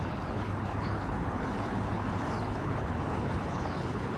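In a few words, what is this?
traffic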